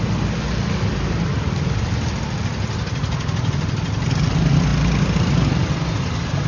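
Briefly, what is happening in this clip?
Street traffic: motorcycle and car engines running close by in a steady rumble.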